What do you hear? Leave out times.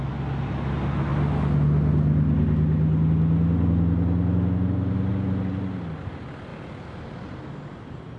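Bugatti Chiron Pur Sport's quad-turbo W16 engine running at low revs as the car drives past.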